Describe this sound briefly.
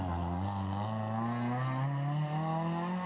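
Rally car engine slowing as it brakes and downshifts into the hairpin.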